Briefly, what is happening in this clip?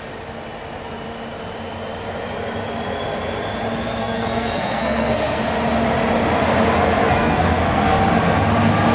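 A GB Railfreight Class 66 diesel freight locomotive approaching and passing, its engine drumming under a motor whine that rises steadily in pitch as it gets louder.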